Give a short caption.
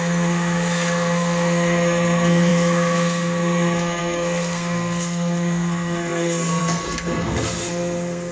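Hydraulic metal-chip briquetting press and its chain chip conveyor running with a steady machine hum, while loose metal chips are shoveled in and scrape and clatter on the steel conveyor hopper.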